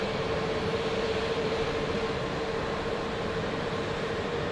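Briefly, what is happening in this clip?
Jet engines of a taxiing Boeing 777 airliner: a steady rush with whining tones.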